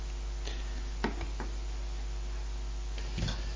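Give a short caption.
A few light clicks and taps from hands handling a stripped metal power-supply module, over a steady low hum.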